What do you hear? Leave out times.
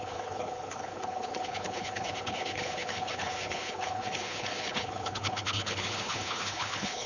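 Electric coconut peeling machine spinning a green young coconut against its cutting blade.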